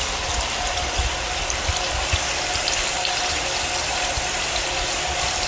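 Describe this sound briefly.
Water pouring steadily from a hatching jar's outlet spout into a fry trough, a continuous splashing trickle.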